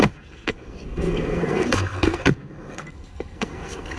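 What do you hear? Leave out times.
Skateboard wheels rolling over concrete ramps with a steady rumble, broken several times by sharp clacks as boards slap and hit the concrete.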